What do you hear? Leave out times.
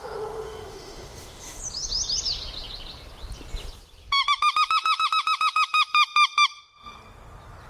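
A turkey hunter blows a handheld game call.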